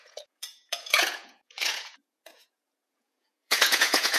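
Ice cubes clattering into a metal cocktail shaker tin in a few short pours. After a brief gap, about three-quarters of the way in, a rapid, dense rattle of ice as the shaker is shaken.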